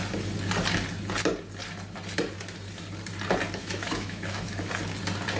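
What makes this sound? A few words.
stirring batter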